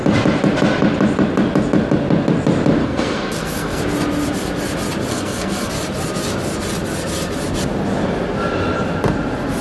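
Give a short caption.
Hand tools worked on a car's metal body panel.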